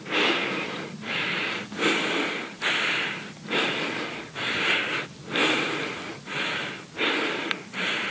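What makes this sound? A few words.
breathing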